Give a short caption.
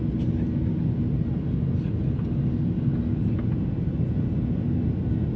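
Jet airliner cabin noise: a steady rumble of engines and airflow with a low, even hum underneath.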